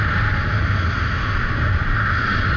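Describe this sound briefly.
Skis running fast down groomed snow, with wind rushing over the microphone.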